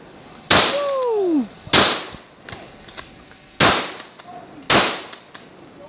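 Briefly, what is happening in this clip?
12-gauge shotguns firing about ten loud shots at uneven intervals.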